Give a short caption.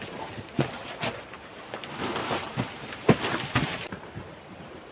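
Footsteps on the forest floor with irregular knocks and rustles of dry logs being lifted, dragged and set down.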